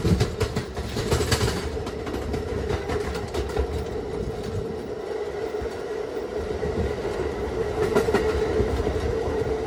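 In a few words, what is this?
subway train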